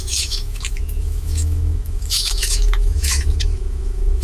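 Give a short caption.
Gloved hands handling corroded, broken pocket knives: faint, scattered rustling and scraping of glove fabric and rusty metal, over a faint steady hum.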